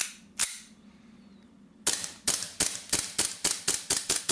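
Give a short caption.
WE P226 (F226 MK25) gas blowback airsoft pistol firing: a few single shots.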